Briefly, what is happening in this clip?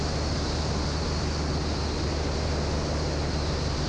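1946 Piper J-3 Cub's air-cooled flat-four engine running steadily in cruise flight, with a low, even hum under a constant rush of wind and propeller wash over a microphone on the wing strut.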